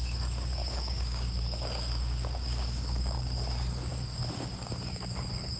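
Steady chorus of insects such as crickets, buzzing at two high pitches throughout. Under it is a low rumble that drops away about four seconds in, with faint scattered rustles and ticks.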